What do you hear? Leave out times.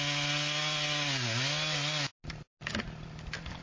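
Chainsaw cutting into the base of a dead tree: it runs at full throttle.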